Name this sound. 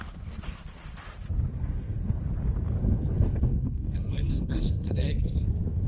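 wind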